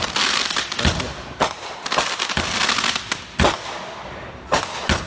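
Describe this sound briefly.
Aerial fireworks going off overhead.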